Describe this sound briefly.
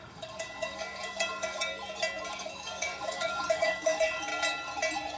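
A soft rushing noise.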